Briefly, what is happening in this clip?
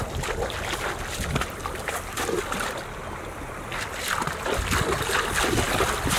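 Footsteps splashing through shallow running water, one stride after another, with wind rumbling on the microphone.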